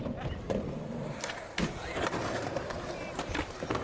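Skateboard wheels rolling on concrete, with several sharp clacks of boards hitting the ground.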